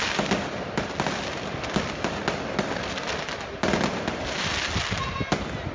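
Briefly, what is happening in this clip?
Aerial firework shells bursting in rapid succession.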